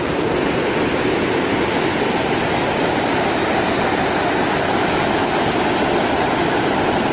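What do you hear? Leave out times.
Ocean surf breaking on a sandy beach: a steady wash of noise.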